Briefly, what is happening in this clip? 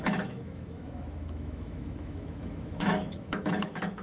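A wrench tightening a flare connector into a water heater's gas thermostat: irregular clusters of short metallic clicks and scrapes as the wrench is set on the fitting and turned.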